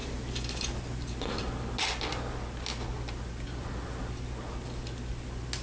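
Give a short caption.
Small plastic LEGO pieces clicking as they are handled and pressed onto a model, with white spike pieces being fitted onto clips. The clicks are scattered and irregular.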